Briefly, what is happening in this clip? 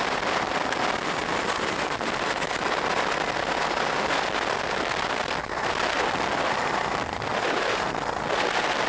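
Go-kart running at speed, heard from the driver's seat, its motor note rising and falling a little through the corners, with heavy wind noise on the microphone.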